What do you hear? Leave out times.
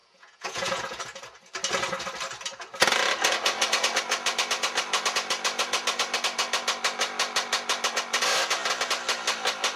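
Fichtel & Sachs Stamo 202 stationary engine, a single-cylinder two-stroke, being started.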